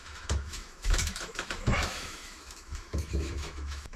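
A few light knocks and scrapes of wood as a glued cabin-side extension strip is pushed into place and wedged with wooden blocks.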